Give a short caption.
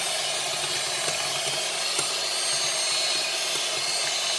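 Electric hand mixer running steadily, its beaters whisking a thin cream and condensed-milk mixture in a glass bowl.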